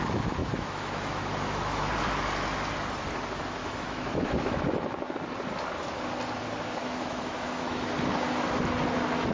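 Steady rush of a river in flood, with a motor vehicle's engine running nearby from about half a second in, and wind buffeting the microphone.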